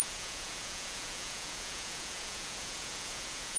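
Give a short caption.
A single high-pitched sine-wave test tone at 10,981 Hz, held steady in pitch and level: a speaker test and speaker-cleaning tone.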